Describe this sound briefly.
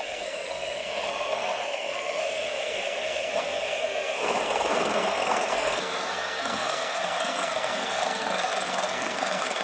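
Cheap electric hand mixer running steadily with a high motor whine, its beaters whipping egg whites in a bowl.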